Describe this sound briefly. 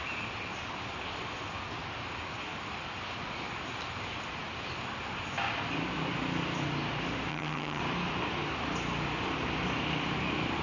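Muddy stream flowing with a steady rushing hiss, under a continuous high-pitched insect buzz.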